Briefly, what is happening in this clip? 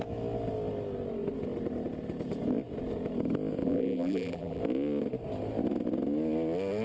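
Dirt bike engine under the rider, revving up and down on a rough bush track.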